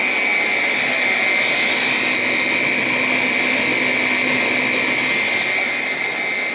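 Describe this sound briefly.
Hand blender motor running on its chopper bowl attachment, puréeing cooked chickpeas, tahini, lemon juice and water into hummus.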